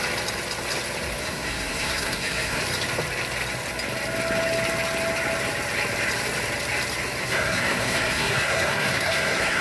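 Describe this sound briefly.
Kubota M7172 KVT tractor running steadily under load while its rear-mounted Valentini Apache 2000 stone crusher grinds through stony soil.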